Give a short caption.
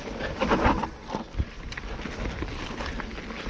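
Mountain bike riding down a dirt singletrack over leaf litter: tyre noise on dirt and leaves with the bike rattling and knocking over bumps, and a low wind rumble on the microphone.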